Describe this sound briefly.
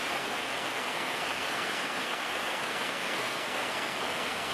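Heavy rain falling steadily on garden foliage and ground: an even, unbroken hiss that neither builds nor eases.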